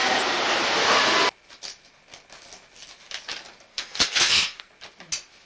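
Steady wash of indoor swimming-pool noise that cuts off abruptly about one and a half seconds in. After it comes wrapping paper crackling and tearing in irregular rustles as a present is unwrapped, loudest just past the middle.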